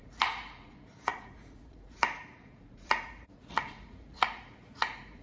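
Knife slicing a green bell pepper into strips on a wooden cutting board: a sharp knock each time the blade meets the board, about eight strokes at a steady pace of a little more than one a second.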